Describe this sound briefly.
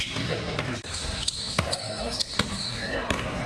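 Live basketball game sound: a ball dribbling and bouncing on a gym's hardwood floor, with many short sharp knocks, mixed with players' indistinct voices and calls.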